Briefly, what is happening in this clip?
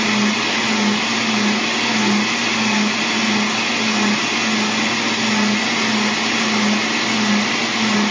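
Multilaser Multi Home Multiturbo 650 W blender running steadily, its blades churning a thick mix of fruit, milk and oats in the plastic jar. A slight regular throb runs through the motor's hum.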